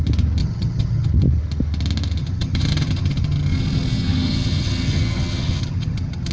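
Steady low engine drone of a small propeller plane climbing away in the distance after takeoff, with a few clicks scattered through it.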